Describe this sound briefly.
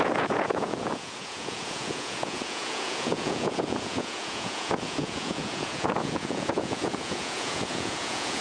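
Hurricane-force wind rushing through trees in gusts, swelling and easing.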